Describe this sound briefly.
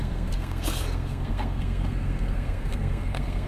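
Tractor engine running with a steady low drone, with a few light clicks scattered over it.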